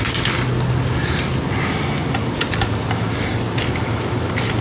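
Light metallic clicks and rattles from a plier-type piston ring compressor as its steel band is handled and spread open, with a brief scrape at the start.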